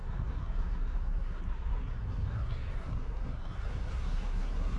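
City bus engine running, a steady low-pitched noise heard from inside the passenger cabin.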